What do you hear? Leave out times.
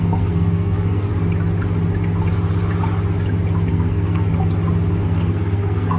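Steady low mechanical hum with faint, scattered drip-like ticks.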